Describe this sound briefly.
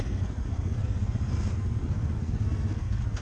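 ATV engine running steadily under load as the quad is ridden along a rough trail, with occasional knocks and clatter from the machine over the ground.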